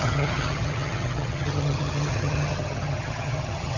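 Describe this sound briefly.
Motor scooter passing on a cobblestone street.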